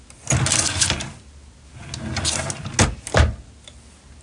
Wooden drawer; openshut
Opening and closing a wooden desk drawer
open, drawer, wooden-drawer, close